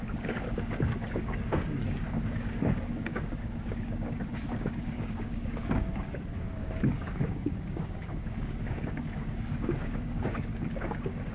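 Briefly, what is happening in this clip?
Water lapping and slapping against the hull of a small boat in a light chop, with irregular sharp knocks.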